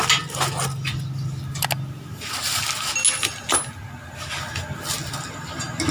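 Small steel swingarm bushings clinking as they are handled and set against the swingarm's pivot: scattered light metal clicks, the sharpest a little over three and a half seconds in.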